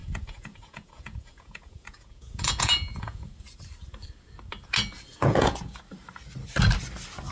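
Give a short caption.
Plastic parts of a Stihl string trimmer's engine housing and air filter cover being handled and fitted.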